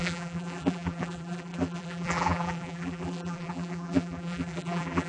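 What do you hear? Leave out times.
A horse walking through snow, its hoofbeats crunching irregularly with scattered clicks.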